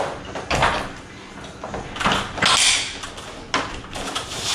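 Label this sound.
power drill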